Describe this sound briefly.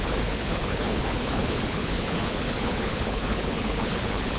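Steady pink noise: an even, rushing hiss that does not change or break.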